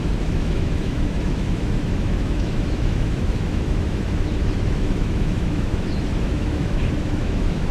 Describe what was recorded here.
Beside main road from Nova Gorica to Plave, near Solkan dam. Recorded with Lom Uši Pro, Olson Wing array.